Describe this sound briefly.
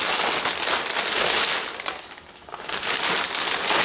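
Large plastic bag crinkling and crackling continuously as it is handled and pulled off a fan shroud.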